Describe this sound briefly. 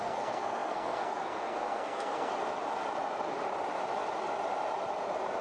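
Peppercorn A1 class three-cylinder Pacific steam locomotive 60163 Tornado passing through a station at speed with its train.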